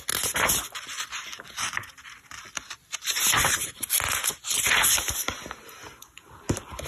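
Pages of a paperback book being turned and handled: dry papery rustles and swishes, with three louder swishes in quick succession about halfway through.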